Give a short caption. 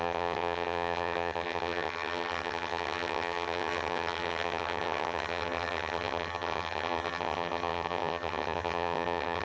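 Freight train of empty timber stake wagons rolling past: a steady rolling noise of steel wheels on rail.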